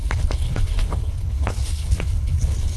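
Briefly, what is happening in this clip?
Phone handling noise: scattered light clicks and taps at irregular intervals over a low, steady rumble.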